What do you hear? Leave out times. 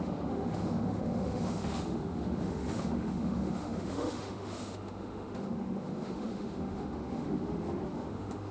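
Pickup truck's engine running as it drives slowly along a rough dirt track.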